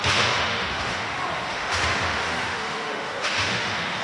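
Ice hockey game sounds: stick-and-puck slaps and thuds, with hissing scrapes that swell about every second and a half, like skate blades cutting the ice.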